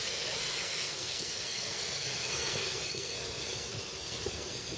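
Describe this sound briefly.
Turbine engine of an H1 Unlimited hydroplane running loud and steady, its high whine slowly climbing in pitch as the boat pulls away from the dock.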